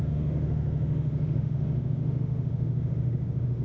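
Tour coach driving along, heard from inside the cabin: a steady low drone of engine and road noise.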